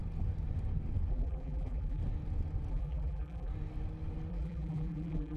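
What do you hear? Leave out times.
Wind buffeting the microphone of a handlebar-mounted camera on a moving road bike, a steady low rumble.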